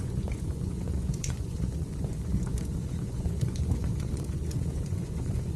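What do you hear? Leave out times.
Wood fire in a fireplace crackling over a steady low rumble, with scattered sharp pops.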